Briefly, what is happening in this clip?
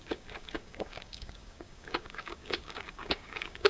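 Close-miked chewing and mouth sounds of a person eating sukiyaki and rice: a steady run of small wet clicks and soft crunches.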